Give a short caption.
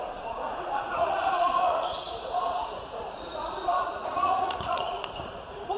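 Basketball being bounced on a hardwood gym court during play, with indistinct voices of players and spectators throughout.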